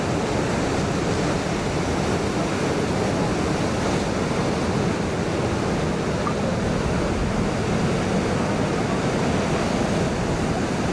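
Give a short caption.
Ocean surf washing onto the beach: a steady, continuous rush of breaking waves.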